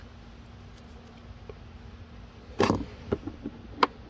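Small handling noises: a short crackle of the 3M tape backing being peeled off the magnet about three seconds in, a few light clicks, then a sharp click near the end as the small magnet is set down on the plastic door sill.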